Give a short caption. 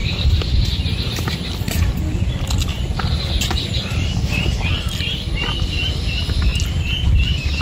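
Outdoor ambience under a steady low rumble.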